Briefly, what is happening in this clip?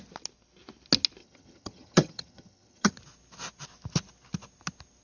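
X-Acto hobby knife blade scraping and picking hardened belt goo off a turntable's brass DC motor pulley: irregular sharp scratches and clicks.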